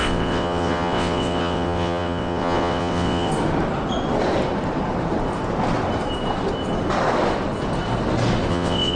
hamamatsucho station, tokyo - metro voices